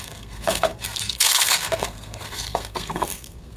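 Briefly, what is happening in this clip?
Small plastic pots of sequins and glitter being handled and their contents shaken out onto slime in a glass dish: irregular rustles, clicks and taps, with a few sharper clacks.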